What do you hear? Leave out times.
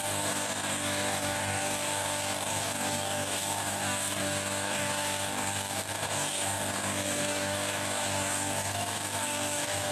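Backpack brush cutter engine running steadily at cutting speed while the trimmer head mows wet grass.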